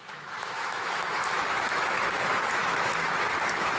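Audience applauding: many hands clapping. It starts up and swells over the first two seconds, then holds steady.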